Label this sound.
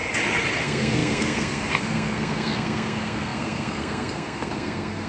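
vehicle engine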